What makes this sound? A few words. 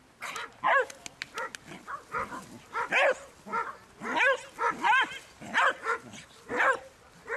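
dog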